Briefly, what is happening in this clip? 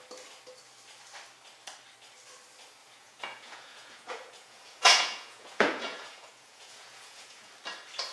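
Spatula scraping and knocking against stainless-steel mixing bowls as a thick batter is scraped out of one bowl into another, with several loud clanks of metal on metal and softer scrapes between.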